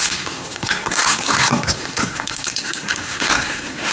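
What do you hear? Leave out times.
A foil trading-card booster pack being torn open and its wrapper crinkled.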